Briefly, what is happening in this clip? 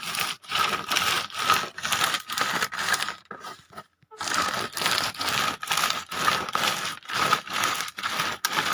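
Close, scratchy scraping and rustling full of small crackles.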